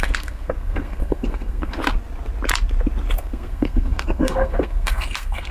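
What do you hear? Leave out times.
A person chewing and biting into a cream-filled pastry with a crunchy crumb topping, heard up close: many small, crisp, irregular crackles.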